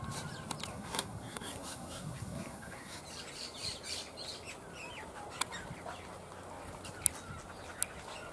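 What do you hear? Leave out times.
Many small birds chirping, a steady scatter of short downward calls.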